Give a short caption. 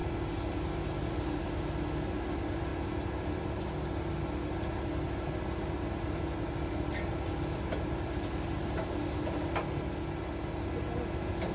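Concrete line pump and truck mixer running steadily while concrete is fed into the pump's hopper: a constant engine drone with an even hum and a few faint clicks.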